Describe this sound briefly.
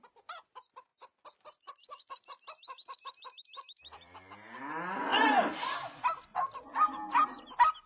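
Farmyard sounds.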